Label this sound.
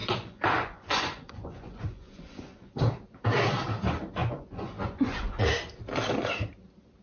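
hairbrush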